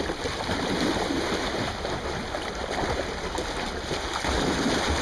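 Steady rush of flowing river water, with two low thumps near the end.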